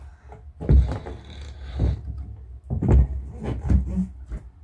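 A few dull knocks and bumps of things being handled in a room, about one, two, three and nearly four seconds in, the loudest around three seconds, with light rustling between them.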